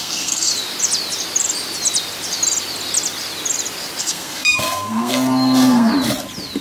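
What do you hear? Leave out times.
Birds chirping in quick, repeated high calls.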